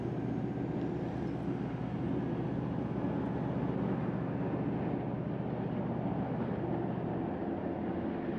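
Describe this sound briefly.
Tracked CV90 infantry fighting vehicle's diesel engine and tracks running steadily as it drives off.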